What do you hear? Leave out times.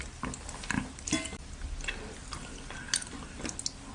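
Close-miked wet chewing of raw oysters and sea grapes: many small irregular clicks, squishes and wet mouth sounds.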